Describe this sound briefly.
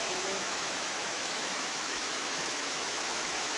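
Steady rushing of an underground stream flowing through the cave.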